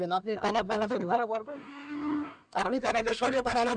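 A man talking, broken about halfway through by a cow mooing once: a single held call of about a second that drops in pitch at its end.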